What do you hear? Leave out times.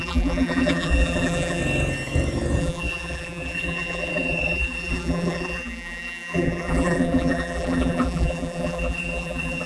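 Electric hand mixer running steadily with its beaters in cake batter in a glass bowl, giving a constant high-pitched motor whine over a steady hum.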